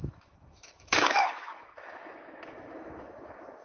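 Two shotgun shots at a thrown clay target: a sharp report about a second in that trails off over about a second, then a second report near the end.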